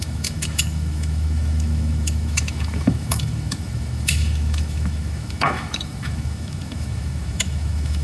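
Light clicks and taps of carbon-fibre drone frame plates and small screws being handled and fitted together, with a sharper knock about five and a half seconds in, over a steady low hum.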